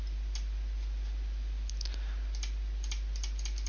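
Light clicks of a computer mouse being used to work on-screen controls, a few scattered at first and then a quicker run near the end, over a steady low hum.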